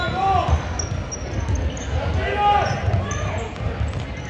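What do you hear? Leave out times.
A basketball dribbled on a hardwood gym floor during play, with indistinct voices of players and spectators echoing in the large hall.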